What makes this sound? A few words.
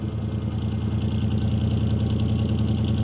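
car engine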